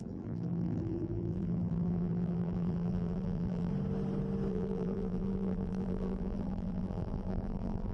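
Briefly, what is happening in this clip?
Bass boat's outboard motor throttling up.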